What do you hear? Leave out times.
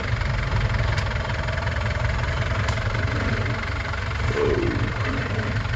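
Land Rover Defender 110's engine running at low revs as the truck crawls down rocky ledges, with a few short knocks and thumps.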